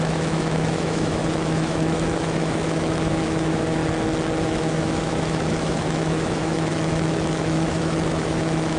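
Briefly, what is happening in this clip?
Onboard sound of an RC model glider's motor and propeller running at a steady pitch, over a constant rush of air.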